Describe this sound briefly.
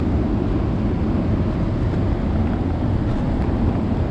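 Steady rushing roar of a waterfall, heaviest in the low end.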